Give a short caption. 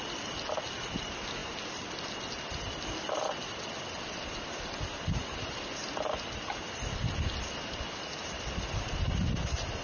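Two hedgehogs eating chunks of wet food from a dish, with irregular soft smacking and chewing sounds, over a steady, high-pitched chirring of crickets.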